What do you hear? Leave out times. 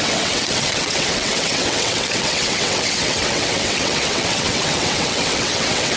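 Steady wind-like rushing background noise, with a few faint scratching ticks.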